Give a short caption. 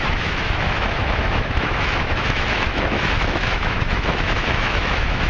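Tropical-storm wind buffeting the microphone over heavy breaking surf: a steady, even hiss with a low rumble underneath.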